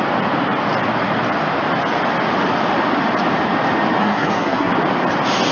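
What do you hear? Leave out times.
Steady traffic noise from vehicles on the elevated highway overpasses.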